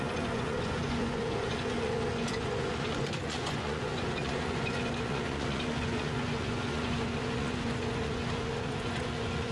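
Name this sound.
baler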